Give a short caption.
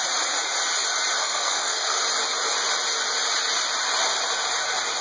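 Lionel electric toy train running on three-rail tinplate track, a steady whirring rumble of the motor and wheels.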